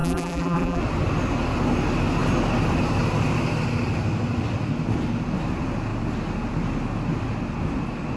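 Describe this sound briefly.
NSW TrainLink XPT diesel-electric train pulling out, with a steady rumble of carriages rolling past.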